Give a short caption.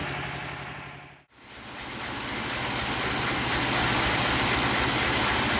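Band sawmill running with a steady motor hum as the blade saws through a teak log.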